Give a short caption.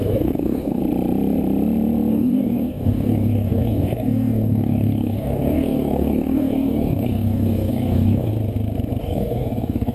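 Quad bike's engine, heard from on board while riding a dirt enduro trail, revving up and easing off in repeated surges.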